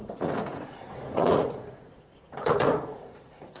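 Hinged metal sideboard extension on a tipper trailer being swung up by hand: a swelling rush of noise as it swings, then two sharp clacks close together near three seconds in as it closes into place.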